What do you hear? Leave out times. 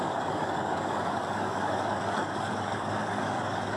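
Preet 987 self-propelled combine harvester running under load while harvesting standing grain: a loud, steady engine and machinery drone that holds level throughout.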